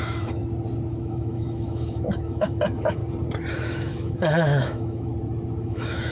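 Diesel locomotive idling with a steady low hum. A few light clicks come about two and a half seconds in, and a short voice-like grunt comes about four and a half seconds in.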